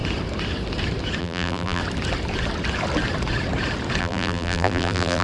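Daido Dark Knight 2000 spinning reel being cranked to retrieve line, a whirring that pulses about four times a second with each turn of the handle, with a few light clicks near the end.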